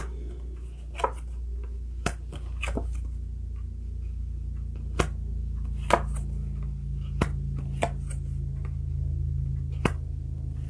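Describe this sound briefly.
Oracle cards being handled and laid down on a tabletop.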